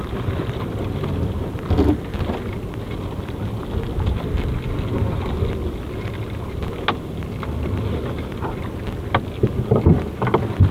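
Wet nylon gill net being hauled in over the side of a small boat: a rain-like patter of rustling and dripping over a low steady rumble, with a few sharp knocks in the last few seconds.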